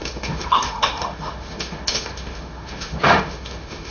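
Toy poodles' claws clicking and pattering on a hard floor as they run, with one loud, short, sharp sound about three seconds in.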